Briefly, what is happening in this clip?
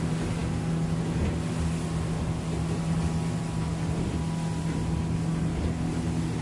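Small motorboat under way at speed: its engine running with a steady, even hum, over a constant rush of wind and water noise.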